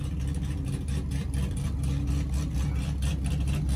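Drag-race pickup truck's engine idling loudly with a choppy, uneven beat as the truck rolls slowly forward after its burnout.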